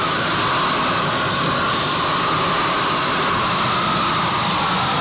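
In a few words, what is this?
burner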